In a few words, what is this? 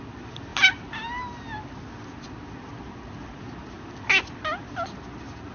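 cat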